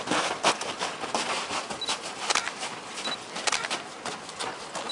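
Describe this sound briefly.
Running footsteps crunching on packed snow, a quick steady patter all the way through.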